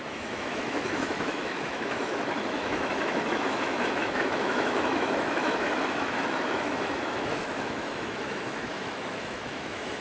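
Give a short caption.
Freight train of boxcars and covered hopper cars rolling past, the steel wheels making a continuous rumbling rattle on the rails that swells and eases in loudness as the cars go by.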